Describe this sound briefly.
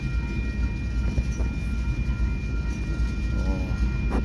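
Freight train of tank cars rolling past a grade crossing, heard from inside a car: a steady low rumble of wheels on rail, with a few sharp clicks at irregular moments.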